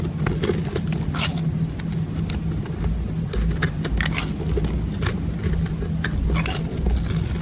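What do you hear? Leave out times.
Utility knife blade carving thin curls off a bar of soap: irregular crisp scraping crackles, with a few sharper snaps among them.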